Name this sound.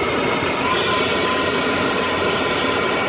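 CNC lathe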